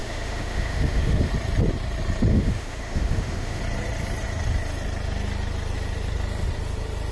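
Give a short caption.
Land Rover Freelander 1 Td4's 2.0-litre four-cylinder turbodiesel running at low revs as the car crawls slowly along, a steady low rumble.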